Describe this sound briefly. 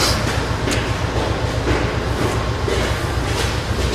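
Diesel commuter train at a station platform.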